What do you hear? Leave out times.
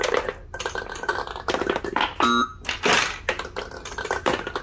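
Taiyo Challenge Ball pachinko-style machine in play: balls rattle and clatter through it in dense, irregular runs of clicks and knocks.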